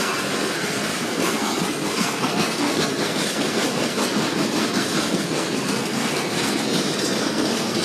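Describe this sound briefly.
Wheels of a long freight train of empty box and flat wagons rolling past, a steady rumble with clickety-clack over the rail joints.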